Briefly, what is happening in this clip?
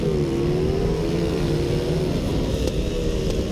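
Onboard sound of a CG 300 class race motorcycle's engine at full throttle. Its pitch climbs through each gear and drops back at each shift, over steady wind rush.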